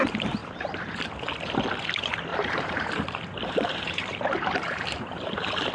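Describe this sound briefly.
Water splashing and lapping around an inflatable kayak as it is paddled, an uneven wash of small splashes.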